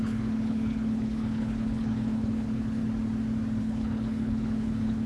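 A steady low hum with a faint hiss beneath it, even in level and unchanging throughout.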